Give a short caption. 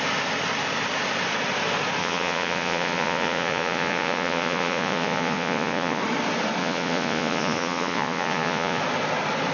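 Fendt 312 Vario tractor's four-cylinder diesel engine running steadily under load while pulling a pneumatic seed drill through the field at working speed.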